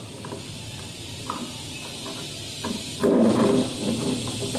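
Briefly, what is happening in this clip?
Cable and connector handling at a KVM switch: scattered small clicks and rustles as plugs are pushed into its ports.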